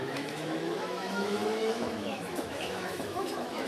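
Voices chattering, with an engine's hum rising steadily in pitch over the first two and a half seconds, as of a vehicle speeding up.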